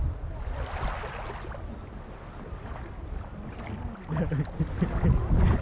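Wind buffeting a GoPro's microphone: a steady low rumble with an airy hiss, gustier and louder in the last couple of seconds before it cuts off suddenly.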